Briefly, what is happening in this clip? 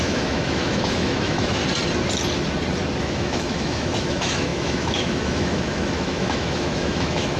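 Passenger train passing close by.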